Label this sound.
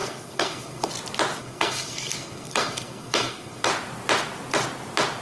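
tapping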